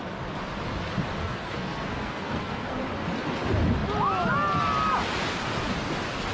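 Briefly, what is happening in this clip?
Steady rush of river water with wind buffeting the microphone on an open river boat.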